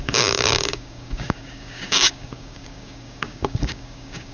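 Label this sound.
computer keyboard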